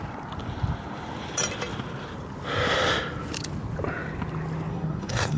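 Shallow seawater washing over rocks and seaweed at the water's edge, with one louder wash about two and a half seconds in and two sharp clicks.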